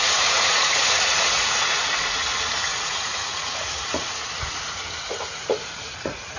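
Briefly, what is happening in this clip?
Water poured into a hot kadai of fried cauliflower and potatoes, hissing and sizzling loudly.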